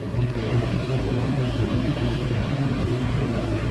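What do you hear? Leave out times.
Stulz commercial air-conditioning unit running in cooling mode with its compressor on: a steady low machine hum with air noise over it.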